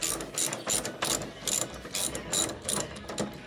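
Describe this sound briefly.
Hand ratchet socket wrench clicking in a series of short strokes as a pre-installed bolt is backed out.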